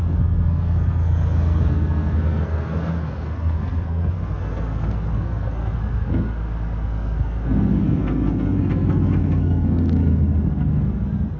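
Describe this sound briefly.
1999 Kenworth T800 truck's diesel engine running as the flatbed drives past, a steady low drone.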